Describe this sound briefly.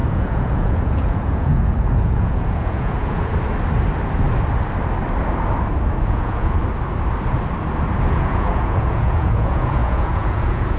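Steady city street and traffic noise heard from a moving bicycle.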